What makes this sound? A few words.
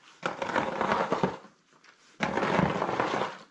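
shovel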